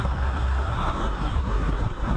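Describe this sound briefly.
Car driving at speed on a circuit, heard through a camera mounted on the side of its body by the front wheel: a steady, loud rumble of wind on the microphone and tyre and road noise, with the car's running underneath.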